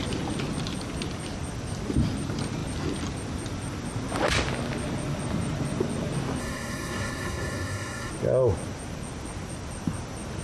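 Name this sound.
golf shot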